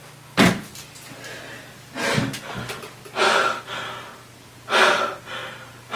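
A sharp knock about half a second in, then a man gasping for breath in a string of loud, ragged gasps a second or so apart.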